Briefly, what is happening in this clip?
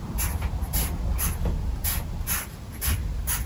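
Pencil scratching short zigzag strokes on paper on an easel-mounted sketch pad, drawing V-shaped stitch marks.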